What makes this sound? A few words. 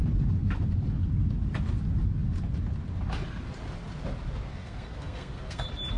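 wind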